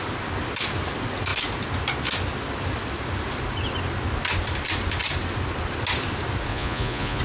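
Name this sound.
clicks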